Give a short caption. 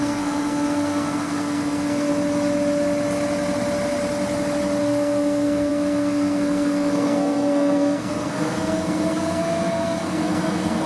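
Liebherr LTM1350-6.1 mobile crane running during a lift: a steady engine hum with a whine held at one pitch.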